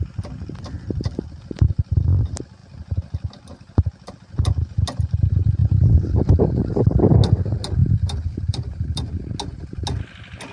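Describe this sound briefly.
Scattered sharp metal clinks and knocks as hands and a spanner work at a tractor's mud-caked rear hitch and rotavator, over low rumbling that swells and fades.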